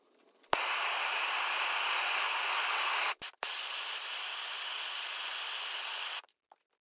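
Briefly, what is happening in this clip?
Steady hissing blow of a heat gun shrinking tubing over soldered wire joints, in several stretches that each start and stop abruptly.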